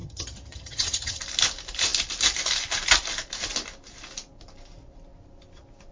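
Plastic wrapper of a Donruss basketball hobby pack crinkling as it is torn open and stripped off the cards, a dense crackle lasting about three seconds, after a soft thump just after the start. Quieter handling of the cards follows.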